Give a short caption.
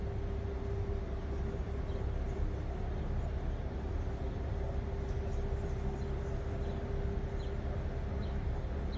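Steady low rumble of city vehicle noise, with a constant droning hum running under it and a few faint clicks.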